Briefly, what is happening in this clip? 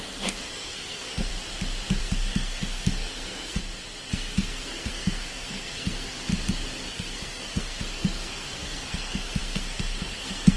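White pen on toned paper being flicked in short, quick grass strokes.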